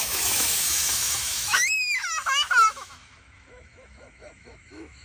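A firework going off with a loud hiss that starts suddenly and lasts about two seconds. Near its end, a child gives a run of high squeals and laughter.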